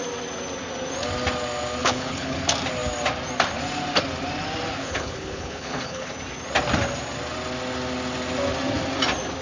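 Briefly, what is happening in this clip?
Side-loader garbage truck at work: its engine running and its hydraulic lifting arm whining as it rises and falls, the pitch going up and down with each cycle. Several sharp bangs come as wheelie bins are tipped and knocked against the hopper.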